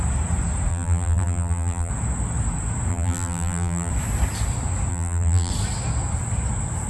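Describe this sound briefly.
Steady high-pitched insect chorus, with a constant low rumble underneath.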